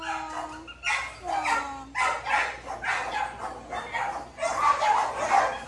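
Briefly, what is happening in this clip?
Several shelter dogs barking from their kennels.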